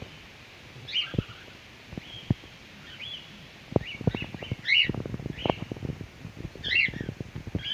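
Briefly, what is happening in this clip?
Cockatiels calling in flight.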